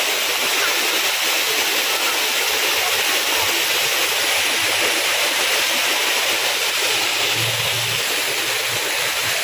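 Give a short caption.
Steady rush of flowing water from an artificial garden stream and waterfall.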